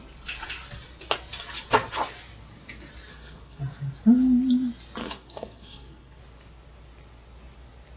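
Clicks and light knocks of a pen and pencils being handled and set down on an open sketchbook, with a short low hum of a voice about halfway through.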